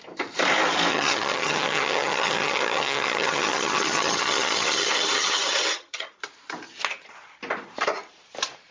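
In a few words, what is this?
cordless ratchet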